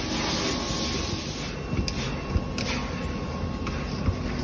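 Steady hiss and hum of car-wash equipment running. The hiss drops away after about a second and a half, then a few light knocks and clicks follow.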